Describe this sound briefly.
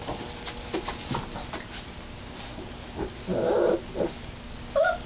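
Five-week-old puppies at play.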